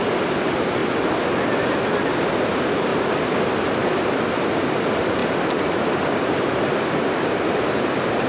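Whitewater river rapids rushing, a steady even wash of water noise that holds at one level throughout.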